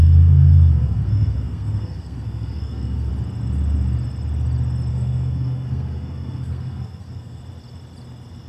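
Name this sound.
car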